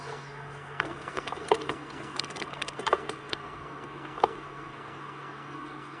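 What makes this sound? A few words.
wooden spoon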